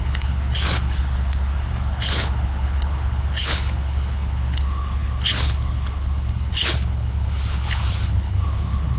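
Steel knife spine scraping down a ferro rod (fire steel) over and over to throw sparks onto birch-bark tinder, in short sharp strokes about every second and a half, over a steady low rumble.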